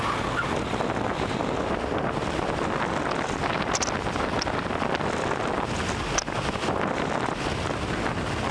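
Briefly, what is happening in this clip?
Porsche 911 at speed on an autocross course: a steady wind rush over the microphone, with the car's engine and road noise under it.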